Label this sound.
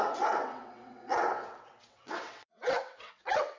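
dog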